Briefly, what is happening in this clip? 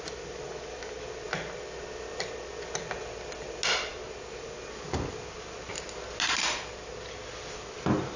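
Small screwdriver driving screws into a camcorder's fiber-adapter mounting plate, with scattered light clicks and knocks of metal and plastic. A few heavier thumps come as the camcorder is handled on the table.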